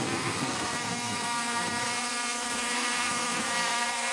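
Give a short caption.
DJI Phantom quadcopter with T-Motor MN2214 920KV brushless motors hovering.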